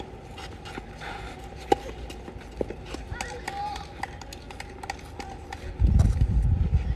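Outdoor tennis-court ambience with faint distant voices and scattered light clicks, then a loud low rumble that starts about five and a half seconds in.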